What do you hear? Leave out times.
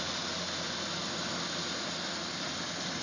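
Kubota DC-105X combine harvester's diesel engine running steadily as the machine cuts rice.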